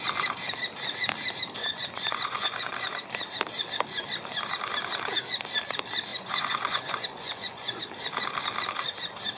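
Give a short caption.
Banded woodpecker nestling begging from the nest hole.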